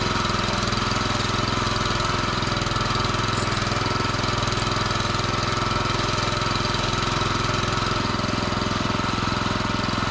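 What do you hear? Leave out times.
MTZ-09N walk-behind tractor's single-cylinder petrol engine running steadily as the tractor drives along a dirt track.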